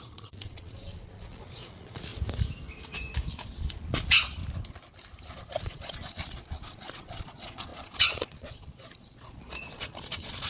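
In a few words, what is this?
dog eating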